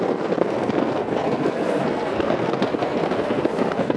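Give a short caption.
Strong wind buffeting the microphone in a steady rush, with the engine noise of a British Airways jet airliner on the runway mixed in.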